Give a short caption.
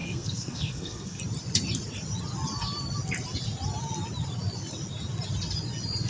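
Birds chirping faintly, many short calls, over a low steady background, with a few scattered small clicks.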